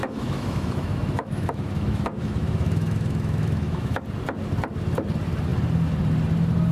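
Irregular sharp knocks, as of chopping on a wooden board, over a steady low hum and street noise.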